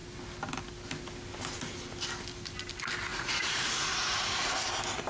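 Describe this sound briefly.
Hardcover picture book being handled and a page turned over.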